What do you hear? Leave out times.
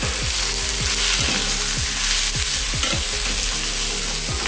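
Chopped potatoes, onions and tomatoes sizzling in oil in a steel kadai while a flat steel spatula stirs and scrapes the pan in irregular strokes, working in freshly added chilli powder and turmeric.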